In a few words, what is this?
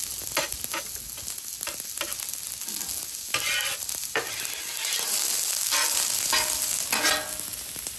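griddle frying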